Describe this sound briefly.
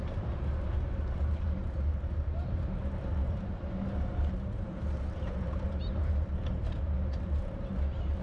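Wind rumbling on the microphone of a moving bicycle, with road traffic from the avenue alongside.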